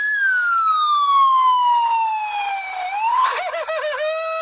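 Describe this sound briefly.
An emergency vehicle's siren.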